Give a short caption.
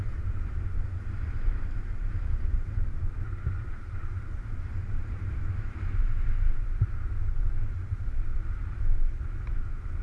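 Wind buffeting the microphone of a camera carried down a ski run, with a steady hiss of sliding over groomed snow.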